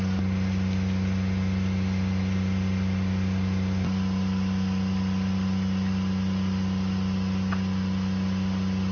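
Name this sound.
engine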